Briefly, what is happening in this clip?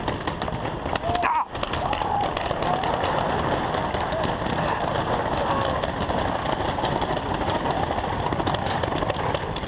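Many paintball markers popping in rapid, overlapping shots, over a constant din of players' shouting voices.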